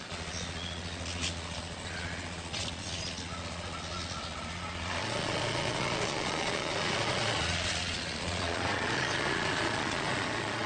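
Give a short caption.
Street traffic: a vehicle engine running steadily nearby.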